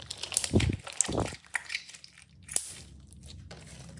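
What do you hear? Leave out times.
Slime being squished, stretched and folded by hand, giving irregular sticky pops, clicks and thunks with short crinkly stretches.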